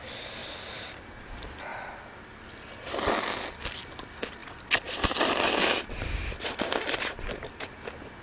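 Close-miked eating sounds: a person slurping food from a bowl held at the mouth, in two long slurps about three and five seconds in, the second the louder, with small wet mouth clicks of chewing between and after.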